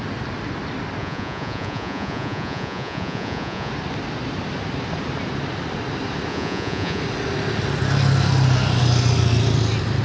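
Steady city street traffic noise. About seven and a half seconds in, a heavy vehicle's low engine note swells for about two seconds and then eases off.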